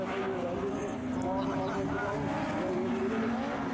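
Rallycross car engines running steadily, with people talking nearby.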